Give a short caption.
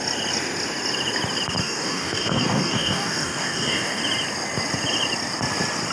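Steady flow of a river with insects chirping in a high, regular rhythm.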